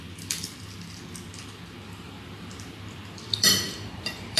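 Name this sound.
fork on plate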